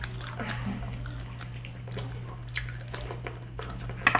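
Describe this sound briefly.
Close-miked eating sounds: wet lip smacks, chewing and finger-sucking as meat is picked off bones by hand, in short irregular clicks over a steady low hum.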